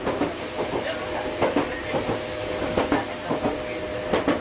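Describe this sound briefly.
Enoden (Enoshima Electric Railway) train running, heard from inside the passenger car. The wheels click over the rails at an uneven pace under a steady hum.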